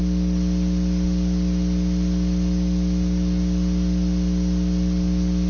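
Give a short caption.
Steady electrical mains hum with its overtones, over a faint hiss; it never changes and no other sound is heard.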